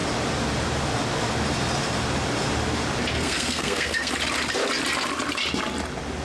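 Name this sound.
dough mixer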